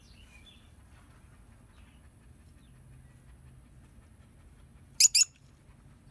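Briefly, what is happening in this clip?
Peach-faced lovebirds chirping in small bursts, with a few loud, shrill, very short calls.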